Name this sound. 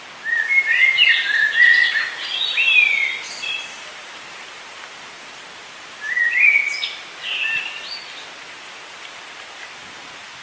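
bird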